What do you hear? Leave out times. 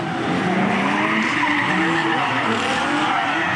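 Drift cars on track: several engines revving up and down, their pitches sweeping and overlapping, over steady tyre squeal and screech from cars sliding sideways.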